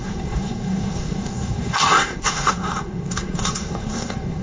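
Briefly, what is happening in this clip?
Scattered light clicks and scrapes of a steel ruler being set down and slid along a rectangular steel tube by gloved hands.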